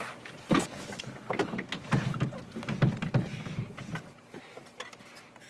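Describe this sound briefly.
Handling noise from a camcorder held against clothing.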